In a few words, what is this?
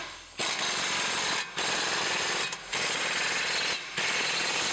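impact wrench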